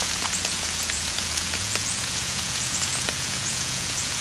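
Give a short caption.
Rain falling steadily, a constant hiss with frequent sharp ticks of single drops striking close by.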